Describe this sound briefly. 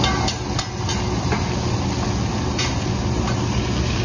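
Food sizzling on a steel teppanyaki griddle over a steady low hum.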